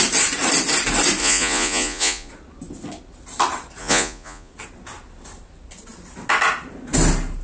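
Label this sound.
knife cutting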